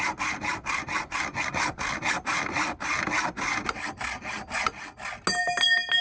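Hacksaw cutting an aluminium roller-furler foil extrusion to length, in quick, even strokes of about five a second. About five and a half seconds in, the sawing stops and a few ringing metallic clinks follow as the cut goes through.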